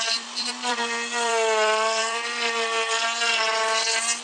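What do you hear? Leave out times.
Wood router mounted in a pantorouter running and cutting a double tenon, its whine repeatedly dipping and recovering in pitch as the bit is moved through the wood.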